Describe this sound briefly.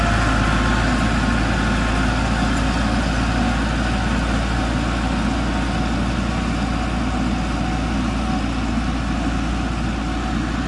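Tractor engine running steadily under the load of pulling a zero-till seed drill, slowly growing fainter as it moves away.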